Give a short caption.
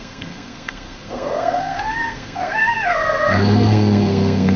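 An aged domestic cat meowing.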